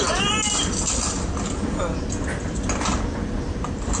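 A home-made video playing through a tablet's small speaker. A brief high-pitched voice rises and falls in the first second, then scattered light clicks and taps follow.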